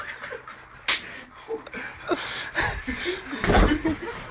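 A sharp slap about a second in and a heavy thump a little before the end, amid indistinct voices.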